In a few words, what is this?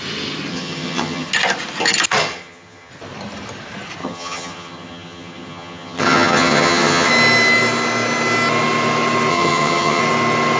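router table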